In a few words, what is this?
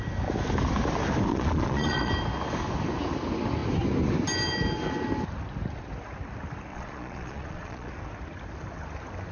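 wind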